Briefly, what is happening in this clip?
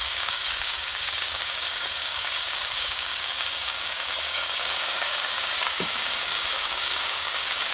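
Chicken pieces sizzling steadily in a hot aluminium pot over a charcoal fire, over a low rumble.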